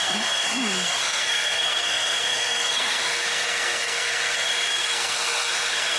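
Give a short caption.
Revlon One-Step Volumizer hot-air brush running steadily: an even rush of blown air with a thin, high-pitched whine.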